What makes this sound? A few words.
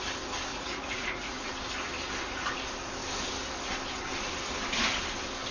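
water tap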